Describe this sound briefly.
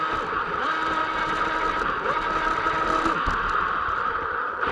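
R/C speedboat running at speed, heard from its deck.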